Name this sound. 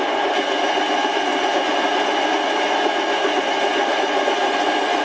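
lathe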